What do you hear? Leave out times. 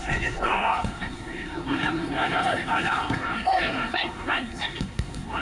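Footballers and onlookers shouting and talking on the pitch, unclear and off-microphone.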